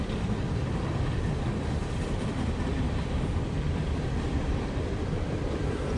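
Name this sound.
freight train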